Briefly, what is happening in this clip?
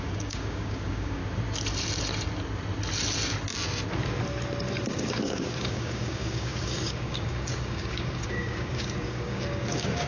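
Metal fork and spoon clinking against a ceramic plate and bowl during a meal, a few sharp clicks spread through, with soft chewing of crunchy breaded fried shrimp.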